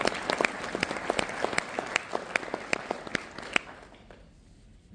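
Audience applauding, the claps growing sparser and stopping about four seconds in.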